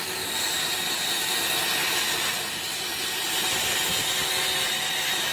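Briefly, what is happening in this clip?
Bandsaw running and cutting through a stack of plywood along a curved line, a steady loud whir and rasp that eases off briefly a few times as the cut goes on.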